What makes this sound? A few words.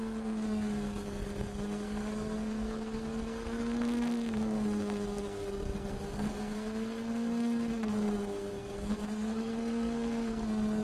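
motorcycle engine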